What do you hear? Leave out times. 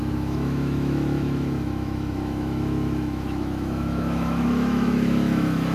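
Scheppach SG1400i inverter generator running under the load of a 240-volt fridge, its engine speed drifting up and down.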